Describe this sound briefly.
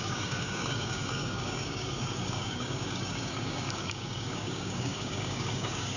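Small circulation pump running steadily while water gushes and bubbles through tubes into a plastic tank, with a low hum under the noise of the water.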